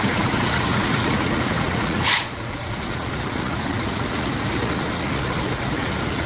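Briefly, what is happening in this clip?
Heavy-duty tow truck's diesel engine idling steadily.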